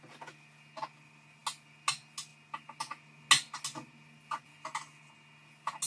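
Irregular light clicks and taps as hands handle the air compressor's pressure regulator and its fittings, the sharpest about two thirds of the way in.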